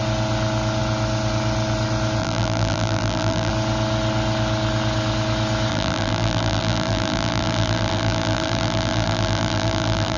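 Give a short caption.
Small petrol engine of a hot air balloon inflator fan running steadily at high speed, blowing cold air into the envelope.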